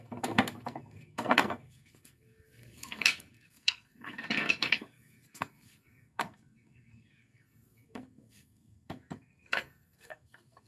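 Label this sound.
hammer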